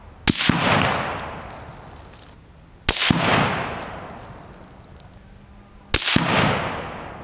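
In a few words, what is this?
rifle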